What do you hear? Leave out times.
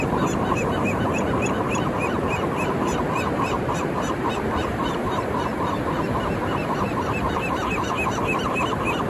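Seagulls squawking in long runs of rapid, repeated calls over the steady wash of ocean surf.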